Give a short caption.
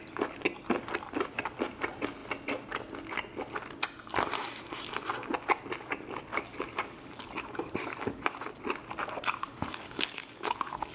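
Close-up crunching and chewing, with many quick, irregular bites, as a person eats crispy sauced Korean-style bone-in chicken wings.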